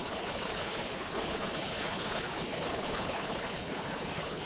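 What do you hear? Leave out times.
Jet engines of an Airbus A320 airliner running as it rolls down the runway just after landing, spoilers deployed: a steady, dense rush of jet noise with a thin high tone on top.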